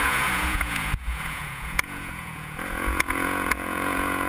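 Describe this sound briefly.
Yamaha motocross bike's engine heard from the rider's helmet, revving up and falling off again and again through the gears over the track, with rough wind rumble on the microphone.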